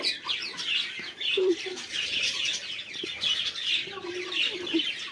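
A flock of budgerigars chirping and chattering: many quick, high chirps, fairly faint, with a couple of lower, drawn-out calls about one and a half and four seconds in.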